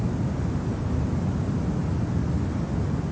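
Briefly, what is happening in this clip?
Steady pink noise played for sleep: an even, unbroken rush with most of its weight in the low end and no changes.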